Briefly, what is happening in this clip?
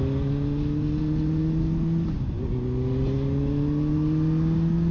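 Honda CBR600RR's inline-four engine breathing through a Yoshimura RS-5 exhaust, heard from on the bike with wind rush on the microphone. The engine cruises.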